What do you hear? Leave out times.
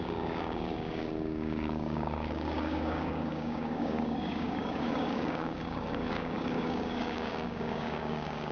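Bölkow Bo 105 C helicopter flying aerobatic manoeuvres: steady rotor and turbine noise with a faint high whine, its pitch sliding down and back up several times as the aircraft loops and rolls.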